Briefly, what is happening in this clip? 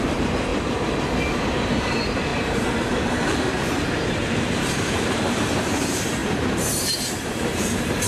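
Freight cars of a CSX freight train rolling past close by: a steady loud rumble of steel wheels on rail with clickety-clack over the rail joints.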